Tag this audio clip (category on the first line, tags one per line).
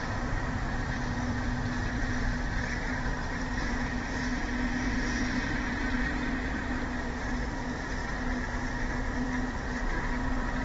Soundscapes > Nature
alice-holt-forest
phenological-recording
sound-installation
weather-data
nature
raspberry-pi
data-to-sound
artistic-intervention
field-recording
modified-soundscape